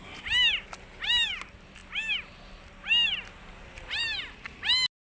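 Young kitten meowing over and over: about seven high cries, each rising then falling in pitch, roughly one every three-quarters of a second. It is a lone abandoned kitten calling for its mother.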